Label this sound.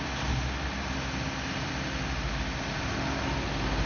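excavator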